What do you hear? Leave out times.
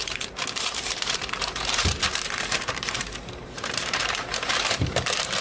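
A mailer bag being opened and handled, crinkling and rustling in a dense run of crackles, with a couple of soft thumps.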